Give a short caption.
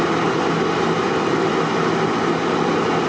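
A heavy vehicle's engine runs steadily over street traffic noise.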